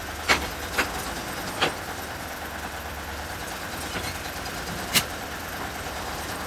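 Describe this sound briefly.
Diesel engine of an old Volvo wheel loader running steadily as the machine manoeuvres, with a few sharp clanks along the way.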